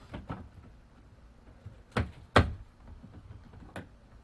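A handful of short knocks and clunks from hand work on the kayak's thigh-brace hardware. The two loudest come close together a little past the middle, and a lighter one follows near the end.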